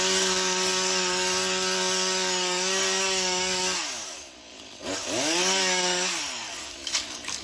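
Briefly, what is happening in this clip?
Chainsaw cutting tree limbs.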